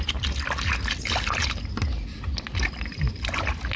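Hands groping and sloshing through shallow, muddy stream water and over the bed, feeling for freshwater snails. Small, irregular splashes and clicks.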